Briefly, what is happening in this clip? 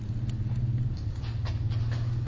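Hands mixing shredded radish and chopped radish greens in a bamboo basket: soft, irregular rustling and light clicks of the vegetables against the woven basket, over a steady low hum.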